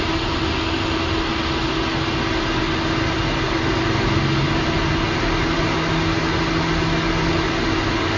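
JBC hot air rework gun blowing a steady stream of hot air onto an ASIC chip to reflow its solder: an even hiss with a faint steady hum underneath.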